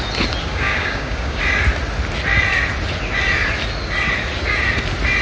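A bird calling over and over: about eight short, harsh calls, one every three-quarters of a second or so. The calls are faint.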